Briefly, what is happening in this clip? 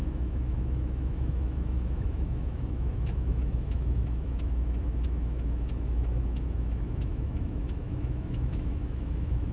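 Steady low rumble of a car driving through a road tunnel: engine and tyre noise heard inside the cabin.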